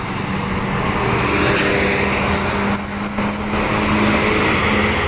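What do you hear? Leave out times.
Roadside traffic dominated by heavy semi-trailer trucks running and pulling past.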